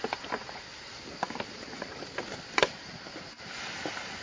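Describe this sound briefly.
Chopped chili and garlic sizzling in hot oil in an iron wok, stirred with a wooden spatula.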